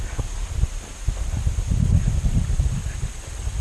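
Outdoor ambience on an open grass prairie: an uneven low rumble of wind and handling on the microphone, with soft rustling, while the walker carries the camera along a mown grass path.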